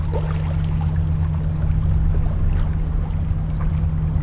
赤崁遊客碼頭, Baisha Township - Small pier
Tide, Quayside, Small pier
Zoom H6 + Rode NT4